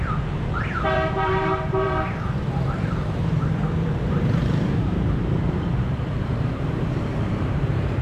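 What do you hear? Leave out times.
Steady street traffic, mostly motorbikes and scooters passing.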